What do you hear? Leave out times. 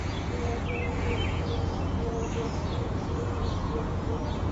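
Harbor Breeze 52-inch Classic Style ceiling fan running steadily with a low, even hum, while birds chirp now and then.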